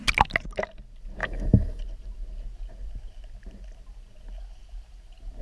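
A few sharp splashes, then muffled sloshing, gurgling and low knocks heard from under the water, as from a camera dunked in the river.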